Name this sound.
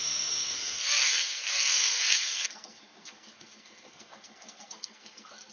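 power tool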